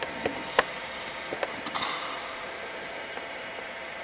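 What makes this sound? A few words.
clicks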